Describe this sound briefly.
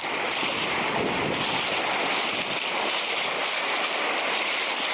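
Fast, shallow river rushing over rocks and riffles: a steady rush of white water.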